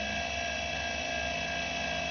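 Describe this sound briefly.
Milling machine running steadily as its spindle drives a pointed engraving cutter that mills a logo into the face of a metal wood-branding iron.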